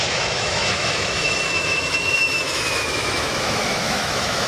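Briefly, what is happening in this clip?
Four-engine Boeing 747-400 airliner's jet engines on landing approach.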